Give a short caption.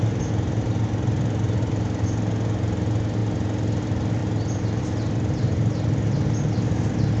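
Outdoor ambience: a steady low rumble under scattered short, high ticks and chirps from small creatures.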